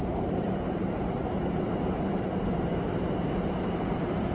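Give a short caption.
New York City Subway train running through the station, a loud steady rumble of steel wheels on rail.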